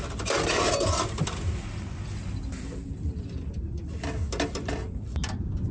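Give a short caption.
Metal clanking and rattling as a stainless-steel camping stove and its chimney pipe are handled and fitted together, with a few sharp knocks.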